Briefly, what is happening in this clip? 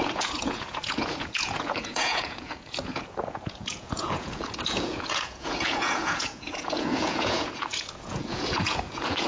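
Close-miked chewing of a mouthful of burger patty and rice, with wet mouth noises. Sharp clicks come now and then as knife and fork meet the plate.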